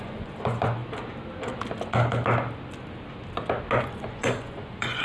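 Steel spoon stirring a thick paste in a stainless steel bowl: a series of short, irregular scrapes and clinks of metal on metal.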